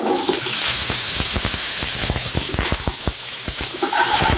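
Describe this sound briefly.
Broccoli sizzling as it fries in hot oil in a steel wok, with a metal slotted spatula scraping and clacking against the pan as it is stirred.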